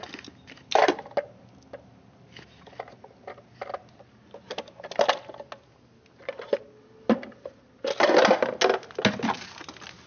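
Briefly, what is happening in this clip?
Hard plastic mini wheelie bins knocking and clattering as a reacher grabber's jaws clack onto them, with bursts of rattling and scraping against the pavement and a plastic tub. The knocks come irregularly, with short quiet gaps between them.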